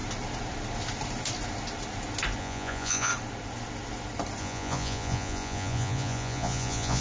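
Minced garlic and ginger sizzling in hot oil in a nonstick wok, stirred with a spatula that scrapes and taps against the pan. The sizzle is steady, with scattered clicks from the spatula and a sharper knock about three seconds in.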